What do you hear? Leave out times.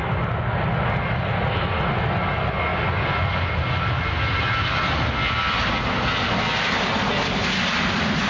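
Boeing 737-800's CFM56-7B turbofan engines at takeoff thrust during the takeoff roll: a steady deep rumble with a high fan whine. It swells to its loudest.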